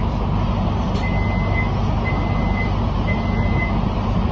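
Three short, even high beeps about a second apart from a Metro X'Trapolis train standing at a platform, its door-closing warning, over the train's steady low hum at standstill.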